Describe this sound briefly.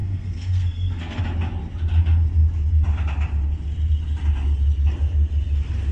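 Freight train of loaded tank wagons rolling past close by: a steady low rumble.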